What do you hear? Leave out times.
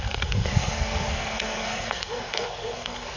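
A young hawk calling.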